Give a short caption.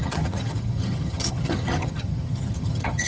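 Small steel parts clinking and tapping as a drilled mounting plate, bolts and a chainsaw bar are handled at a bench vise.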